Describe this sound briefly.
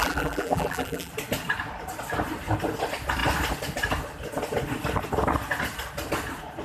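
A passenger train running at speed, heard from inside the carriage: a loud, steady rumble of wheels and coach, with many quick rattles and knocks.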